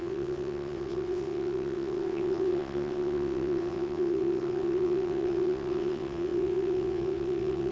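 A steady humming tone, one even pitch held throughout with a faint higher overtone, dipping slightly in level around the middle.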